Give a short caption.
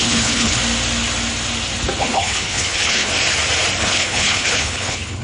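Water and hot oil sizzling and bubbling in an aluminium pan of tiny fish and herbs as the pan is swirled.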